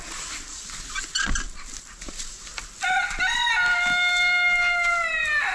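A rooster crowing once, a single long call held for nearly three seconds that drops off at the end. About one and a half seconds in there is a single sharp knock.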